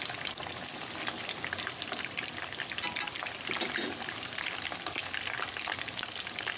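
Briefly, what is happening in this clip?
Karaage pieces deep-frying in a wok of hot oil: a steady crackling sizzle.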